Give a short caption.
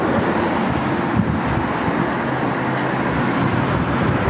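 Steady traffic noise of cars and trucks passing on a multi-lane highway.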